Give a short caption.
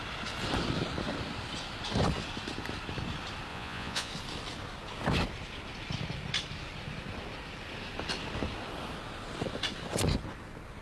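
Feet stepping and stamping on paving during a Xingyiquan form: several soft thuds and three sharp, louder stamps.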